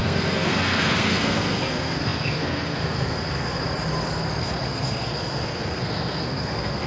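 Insects trilling steadily in one high, unbroken tone, over a steady low hum.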